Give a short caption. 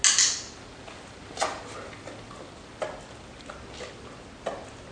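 A few short, sharp clicks and taps over faint room tone.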